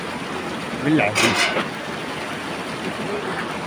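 A steady rushing outdoor noise, with a voice calling out briefly about a second in.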